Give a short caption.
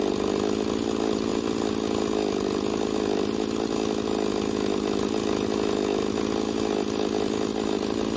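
Ported Stihl 046 two-stroke chainsaw running hard in a cut.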